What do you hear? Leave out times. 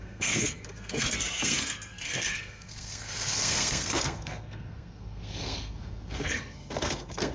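Repeated knocks, clinks and scrapes of metal scrap and trailer rails being handled while the load is strapped down with bungee cords.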